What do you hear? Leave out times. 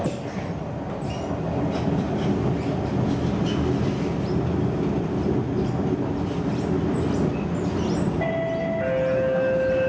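MRT train running, heard from inside the carriage: a steady rumble with wheel-on-rail clatter.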